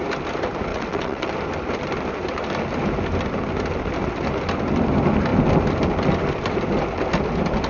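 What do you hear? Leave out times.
Heavy storm rain and wind heard from behind a rain-streaked window.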